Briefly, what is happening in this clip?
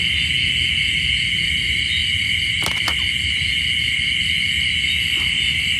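Steady chorus of insects trilling on one high, unbroken pitch.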